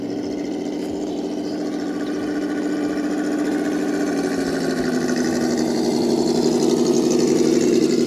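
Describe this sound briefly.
Simulated truck engine sound played through an ESS-Dual sound module on a Traxxas TRX-4 Chevy RC truck, rising with the throttle.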